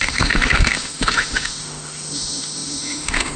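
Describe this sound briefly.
Insects chirring steadily in a high, even hiss.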